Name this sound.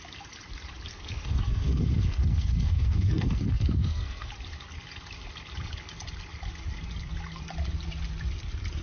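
wind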